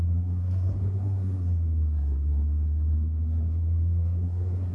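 City bus engine and road noise heard from inside the cabin while the bus drives: a loud, steady low drone with fainter humming tones above it.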